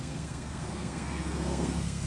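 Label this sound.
engine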